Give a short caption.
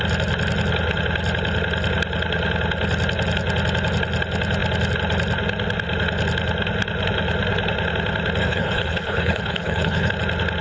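BMW R 1150 GS boxer-twin engine idling steadily.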